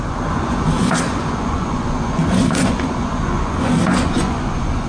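Kitchen knife slicing a cucumber on a plastic cutting board: three cuts about a second and a half apart, each a short scrape through the vegetable ending in a sharp tap of the blade on the board.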